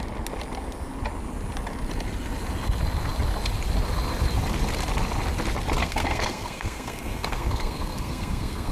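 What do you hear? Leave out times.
Downhill mountain bike riding fast down a dirt trail: tyres rolling over the dirt and the bike rattling over bumps, with scattered sharp knocks and a low rumble throughout.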